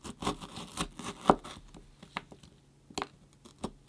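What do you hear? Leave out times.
Knife slicing a raw yellow bell pepper on a cutting board: crisp crunches of the firm flesh with knocks of the blade on the board.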